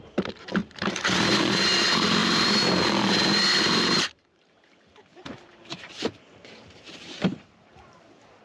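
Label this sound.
power drill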